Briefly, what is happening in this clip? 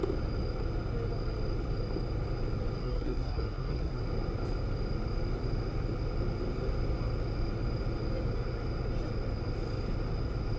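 Kawasaki Z900RS's inline-four engine through a full-system exhaust, idling steadily.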